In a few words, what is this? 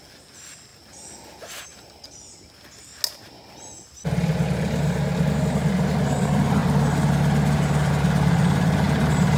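outboard motor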